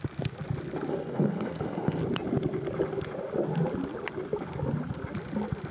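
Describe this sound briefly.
Underwater sound picked up by a compact camera sealed in a soft waterproof case: muffled churning and gurgling of water, with many scattered sharp clicks.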